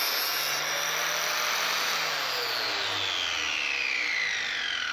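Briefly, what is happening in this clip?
Angle grinder with a 60-grit flap disc grinding the bevel of a new steel lawnmower blade held in a sharpening jig.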